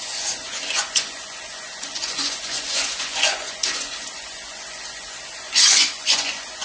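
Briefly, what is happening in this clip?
Bristle brush scraping and rubbing oil paint onto the painting surface in short, scratchy strokes with pauses between.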